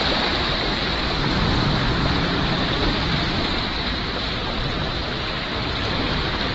仁愛村, Nangan Township - sound of the waves
sound of the waves, On the beach